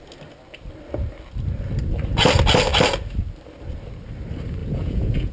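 Footsteps and knocks of a person moving on foot with a body-worn camera. About two and a half seconds in, a loud burst of three or four sharp clacks with rustling lasts under a second.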